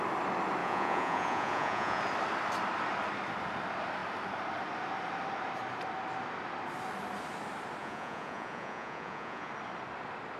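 Nova Bus LFS city bus driving past close by and pulling away, its engine and tyre noise loudest at first and slowly fading as it goes off down the street.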